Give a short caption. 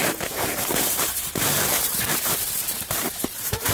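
Snow crunching and crackling under small paws and feet, a dense run of short crunches and clicks.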